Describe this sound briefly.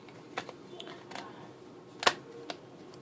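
An iPhone 5 being pressed into a Speck SmartFlex Card case: a few light clicks and handling rubs as the phone's edges seat in the case.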